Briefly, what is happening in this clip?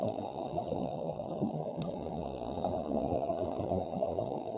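Muffled underwater sound on a scuba dive: a steady, low wash of water noise with a faint high hiss above it.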